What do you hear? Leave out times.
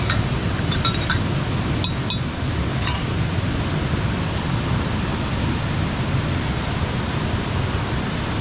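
Steady rush of a river flowing past.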